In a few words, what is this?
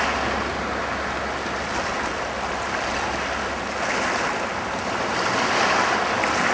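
ocean waves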